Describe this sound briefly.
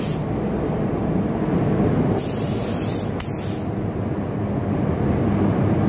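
Gravity-feed spray gun hissing in about six separate bursts as the trigger is pulled, laying a light coat of thin PP primer over sanded spots of wrinkled paint.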